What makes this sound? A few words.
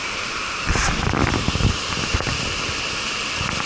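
pouring water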